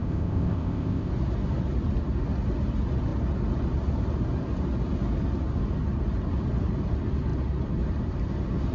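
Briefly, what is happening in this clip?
Steady low rumble of a car driving on a wet road, heard from inside the cabin.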